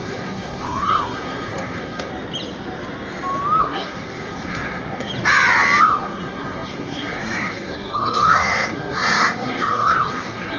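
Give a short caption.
Crows cawing.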